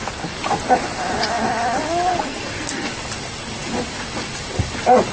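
Flat-coated retriever puppies whimpering: a faint drawn-out whine about one and a half seconds in and a short, louder squeak near the end.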